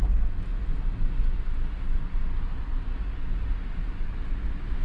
cologne, innere kanalstrasse, stadtauswärts - fahrt über zoobrücke
innere kanalstrasse stadtauswärts - nach köln nord - anfahrt und fahrt über zoobrücke- nachmittags - parallel stadtauswärts fahrende fahrzeuge - streckenaufnahme teil 05
soundmap nrw: social ambiences/ listen to the people - in & outdoor nearfield recordings
27 August 2008